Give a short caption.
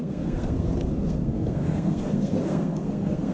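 Wind buffeting the microphone outdoors, a steady low rumble, with a few faint brief rustles on top.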